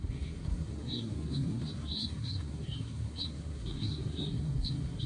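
Small songbirds chirping, many short high calls in quick succession, over a steady low background rumble.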